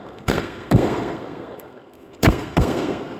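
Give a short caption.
Fireworks going off.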